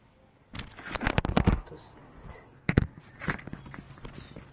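Kitchen knife slicing through crisp cabbage leaves onto a wooden chopping board: a quick run of crunchy cuts about half a second in, then a single sharp knock of the blade on the board and a few lighter taps.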